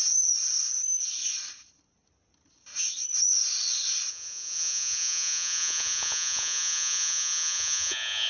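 Homemade transformer-and-Darlington oscillator making its shrill, noisy 'scream': high tones over a hiss, wandering up and down in pitch as the potentiometer is turned. About one and a half seconds in it narrows to a single very high steady tone for about a second, then breaks back into the scream, which turns noisier and spreads lower near the end.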